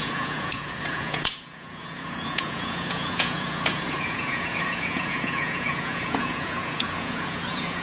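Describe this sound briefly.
Insects chirping steadily in rapid pulsing trills, with a few sharp clicks.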